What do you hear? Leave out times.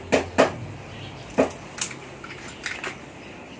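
A run of about a dozen sharp, irregular clicks and knocks from hands working on an electric kickscooter as it is readied to spin its rear hub motor.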